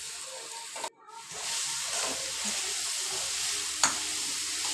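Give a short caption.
Cauliflower and potato pieces sizzling in hot oil in a metal kadhai while a metal spoon stirs and scrapes them.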